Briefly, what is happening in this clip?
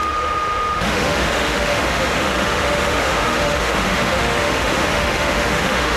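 Electric train rumbling and growing steadily louder.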